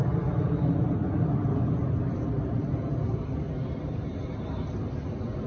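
Jet noise from a formation of US Air Force Thunderbirds F-16 Fighting Falcons flying past: a steady low rumble that fades slowly as the jets pull away.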